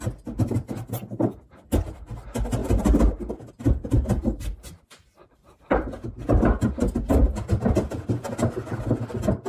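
Stanley hand router plane paring pine out of a shallow recess in a 2x4: a quick run of short scraping cutting strokes, stopping for about a second near the middle, then starting again.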